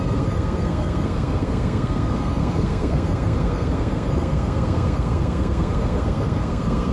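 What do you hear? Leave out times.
Steady engine and propeller drone with rushing airflow, heard inside the cockpit of a single-engine light aircraft in flight.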